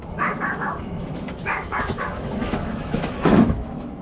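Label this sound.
dog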